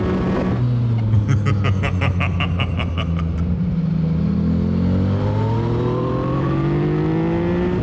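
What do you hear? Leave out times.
Motorcycle engine heard from on board over wind rush.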